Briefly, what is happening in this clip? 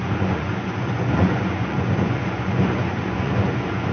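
Cat purring: a steady, low, fluttering rumble.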